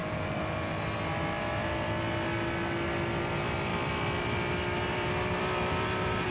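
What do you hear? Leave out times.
Honda NSX-R's 3.0-litre V6 running at high revs under hard acceleration, heard from inside the cabin, its pitch climbing slowly.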